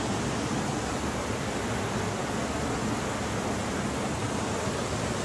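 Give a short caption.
Floodwater rushing through a street: a loud, steady rush of water.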